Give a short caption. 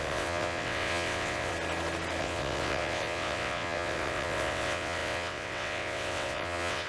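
Crop-spraying helicopter running at ground idle, its two-blade rotor turning, while it sits on the nurse truck being refilled.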